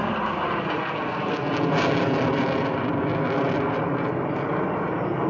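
Four Blue Angels F/A-18 Hornet jets flying past overhead in formation: loud, steady jet engine noise with slowly gliding tones, and brief crackling about two seconds in.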